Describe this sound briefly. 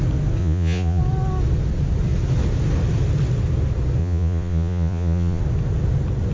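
Wind buffeting the microphone over the steady wash of surf breaking against a rocky shore.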